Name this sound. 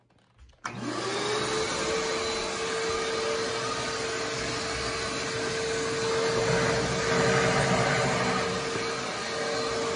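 shop vacuum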